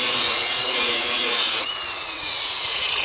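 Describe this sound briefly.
Ryobi cordless angle grinder running at full speed, grinding the edge of a steel lawn mower blade to sharpen it. The pitch wavers as the grinder is worked along the edge.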